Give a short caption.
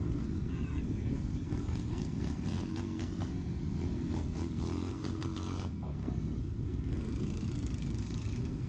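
Many dirt bikes and ATVs running close by, their engines idling with repeated revs that rise and fall in pitch.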